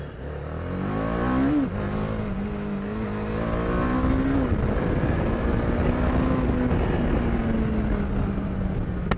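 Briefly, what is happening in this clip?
BMW G310RR's single-cylinder engine pulling away and accelerating through the gears.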